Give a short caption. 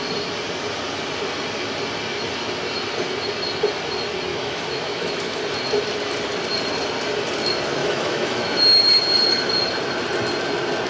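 Model trains running on a model railway layout: a steady rolling noise of wheels on the track and motors.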